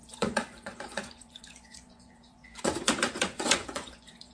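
Metal wire whisk being swished and scrubbed by hand in a plastic tub of blue Steramine sanitizer solution: two short bursts of water splashing with light clicking of the wires, the second about three seconds in. A faint steady hum runs underneath.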